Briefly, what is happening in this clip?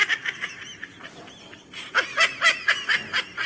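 Laughter in quick, repeated bursts.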